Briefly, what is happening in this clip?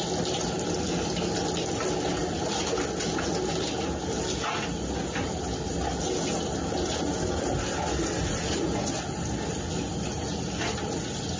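Water spraying steadily from a handheld shower head onto a dog's wet coat and splashing into a bathtub as the shampoo is rinsed out.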